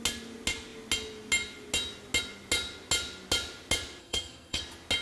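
Cross-peen hammer striking a red-hot steel bar on an anvil in a steady rhythm of about two and a half blows a second, each blow with a short metallic ring. The peen is spreading the hot bar out widthwise.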